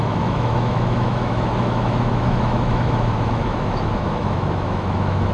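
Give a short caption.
Jeep engine running as the vehicle drives along a mountain road, with steady tyre and road noise underneath.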